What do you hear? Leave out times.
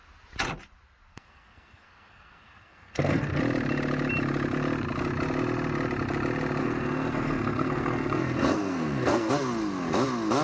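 Ski-Doo 850 E-TEC two-stroke twin snowmobile engine running steadily.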